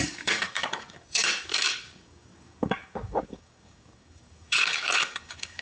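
Clicks and light metallic scrapes of a Seagate Momentus laptop hard drive's metal casing and top cover being handled and pulled off the base. They come in two clusters, one at the start and one about five seconds in, with a quiet gap between.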